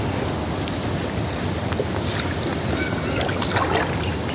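Water sloshing and splashing as a man wades through a shallow muddy pond, with a few faint bird chirps over a steady outdoor hiss.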